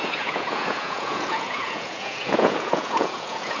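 A Mini being driven hard around the cones: its engine revving over a steady rushing noise of tyres and wind, with a few sharper noises about two and a half seconds in.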